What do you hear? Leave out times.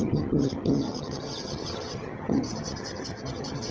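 Marker pen writing on a whiteboard.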